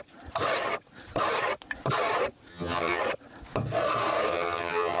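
Small hand plane shaving the edge of a wooden shelf board in a series of quick strokes, about seven, the last one longer, each a rasping swish of the blade cutting a curl of wood.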